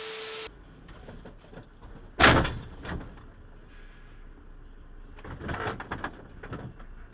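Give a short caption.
Steady road noise from a car travelling on a motorway right beside an articulated lorry, broken by several sharp bangs.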